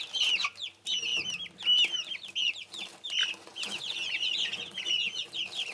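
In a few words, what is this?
chicks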